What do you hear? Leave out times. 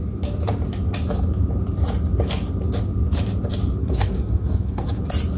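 Small metallic clicks and taps as bolts are started by hand with a hex key in the aluminium hub-motor side cover of an electric scooter wheel, with a few louder knocks along the way.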